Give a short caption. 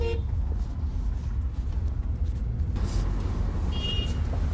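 Cabin of a Honda CR-V driving over a rough, potholed dirt road: a steady low rumble of tyres and road, with no clunking from the suspension, which has just been overhauled with new bushings, link rods and ball joints.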